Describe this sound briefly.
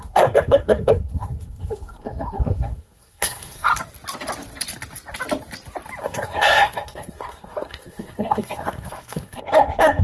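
Domestic chickens clucking.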